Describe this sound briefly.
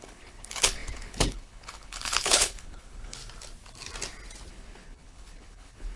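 A 2022 Panini Prizm baseball card pack's wrapper being torn open and crinkled by hand, in several short bursts of tearing and crackling.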